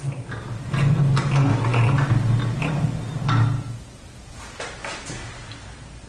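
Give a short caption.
Restored 1960s Nylint pressed-steel toy roadster being handled and rolled on a hard floor.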